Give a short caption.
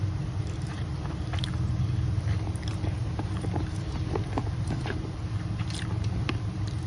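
Close-up eating sounds of rice and duck eaten by hand: chewing and biting with scattered small wet mouth clicks.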